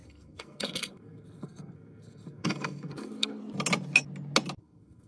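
Glass juice bottles with plastic caps clinking and knocking against each other and the shelf as they are handled and set in a fridge. A few knocks come about a second in, then a busier run of clinks, and all stops shortly before the end.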